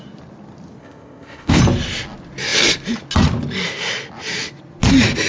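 Three heavy bangs against a door in a small room, starting about one and a half seconds in and coming roughly a second and a half apart, with softer noises between the blows.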